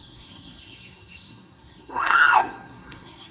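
Birds calling: continuous high twittering of small birds, with one loud call that rises and falls in pitch about one and a half seconds in.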